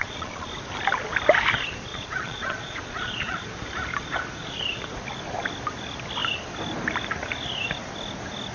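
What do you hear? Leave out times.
A steady high insect trill.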